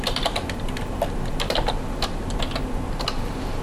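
Typing on a computer keyboard: a string of irregular keystrokes, coming in quick clusters with short gaps between them.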